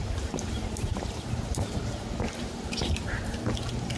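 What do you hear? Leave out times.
Outdoor ambience with a low rumble and scattered footsteps and small clicks.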